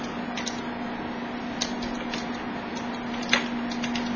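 Scattered light clicks and ticks of a plastic hard-drive enclosure and small screws being handled, over a steady low hum.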